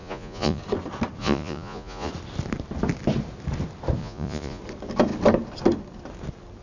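Light, irregular taps, knocks and scrapes of a curved helix deck board being slid into place between threaded support rods and handled for clamping, with a slightly louder cluster of knocks about five and a half seconds in.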